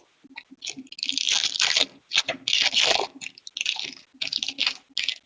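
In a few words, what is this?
foil wrapper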